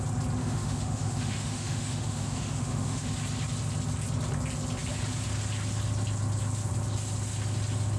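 Fishing boat's machinery humming steadily, with water gushing from a deck wash hose.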